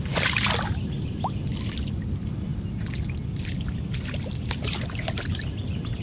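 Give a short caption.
Steady low rumble of wind on a phone microphone, with scattered rustling and scuffing in wet grass.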